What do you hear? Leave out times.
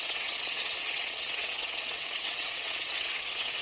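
Fern shoots stir-frying in hot oil in a metal wok.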